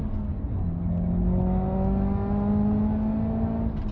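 Subaru Impreza WRX STI's turbocharged flat-four engine pulling hard from inside the cabin. The engine note climbs in pitch, drops for a gear change about half a second in, then climbs steadily through the next gear before dropping again near the end, over road and tyre noise.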